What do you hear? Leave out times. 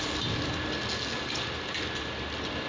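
Water sprinkled onto a nachni (finger-millet) bhakri on a hot tawa sizzling, loudest just after it lands and easing as it is spread over the top by hand. A few light clicks come through the hiss.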